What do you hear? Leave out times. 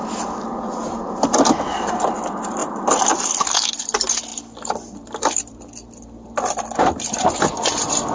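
Handling noise on a police body-worn camera: rustling and scraping with scattered clicks and knocks.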